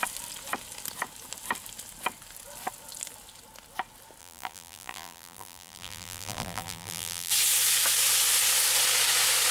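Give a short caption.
Pieces of pork fat frying in a cast-iron kazan.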